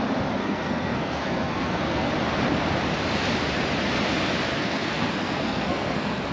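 Ocean surf breaking and surging over shoreline rocks: a continuous rush of water that swells a little louder around the middle as a bigger wave crashes and sprays against the rocks.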